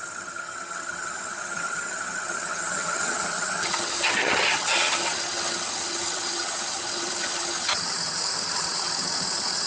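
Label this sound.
CRT television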